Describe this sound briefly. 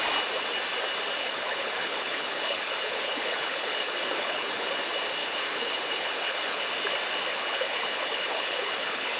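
A creek running, a steady rush of flowing water.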